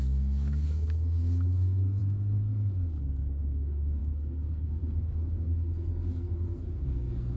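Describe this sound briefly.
Car engine and road noise heard from inside the cabin while driving.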